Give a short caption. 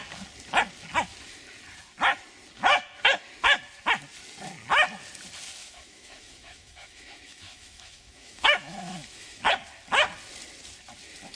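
A Finnish Spitz barks in sharp single barks at a badger.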